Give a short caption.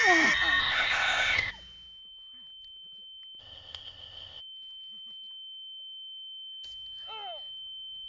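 Agitated voices.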